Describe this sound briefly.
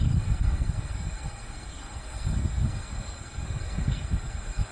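A golf club striking a ball off the tee.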